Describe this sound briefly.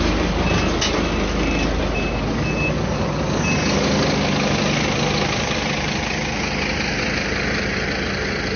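Diesel city bus engine running at standstill.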